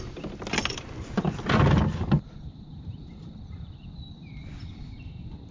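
Handling noise while a just-caught largemouth bass is measured in a kayak: rustling and knocking for about two and a half seconds that stops suddenly. After it comes a quiet outdoor background with a faint steady high tone.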